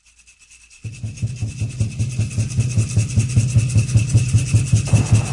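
A rhythmic rasping sound, about five strokes a second, fading in over a low pulsing hum at the same beat, with a faint steady high tone underneath.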